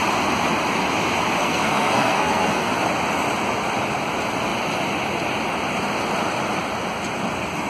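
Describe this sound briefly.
Sea waves washing on a stony shore.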